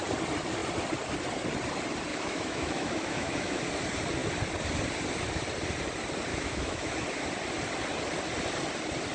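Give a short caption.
Waves breaking and washing over a flat rock shoreline, a steady rush of surf, with wind buffeting the microphone as a low, uneven rumble.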